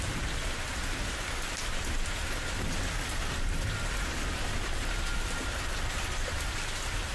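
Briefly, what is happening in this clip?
Steady rain falling on a roof, with low rolls of thunder.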